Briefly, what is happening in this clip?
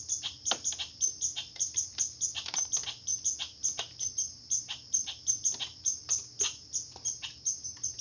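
A squirrel calling.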